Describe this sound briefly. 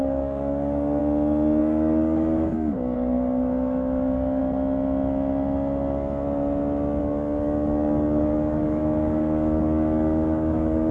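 Honda CB125T's air-cooled 125 cc parallel-twin engine pulling under way, its pitch rising slowly.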